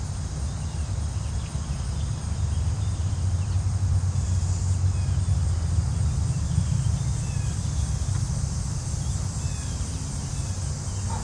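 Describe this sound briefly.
Steady high-pitched chorus of crickets trilling, over a low rumble.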